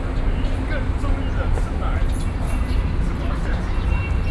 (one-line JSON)
{"title": "Nan Quan Road North, Shanghai - in the street", "date": "2013-11-21 11:41:00", "description": "Walking in the street, The crowd in the street, Traffic Sound, The sound of various transportation vehicles, Binaural recording, Zoom H6+ Soundman OKM II", "latitude": "31.23", "longitude": "121.51", "altitude": "14", "timezone": "Asia/Shanghai"}